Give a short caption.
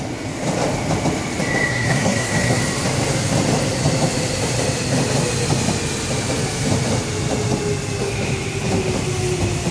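Tobu 70000 series electric train pulling slowly into a station: wheels clack and rumble on the rails, and a whine falls steadily in pitch as the train slows.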